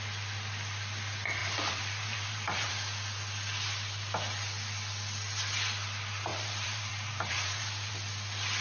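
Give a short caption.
Chicken pieces sizzling in a wok while a wooden spatula stirs them.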